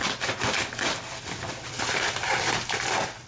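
A package being opened by hand: rustling, crinkling and scraping of its wrapping, with four sharper strokes.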